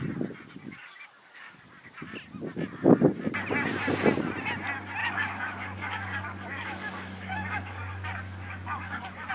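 A flock of barnacle geese calling: a few loud honks near the start and again about two and a half seconds in, then a dense, continuous yapping chatter of many birds at once.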